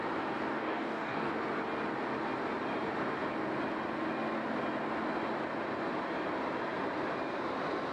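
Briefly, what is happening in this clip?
Vervaet Beet Eater 925 self-propelled sugar beet harvester working.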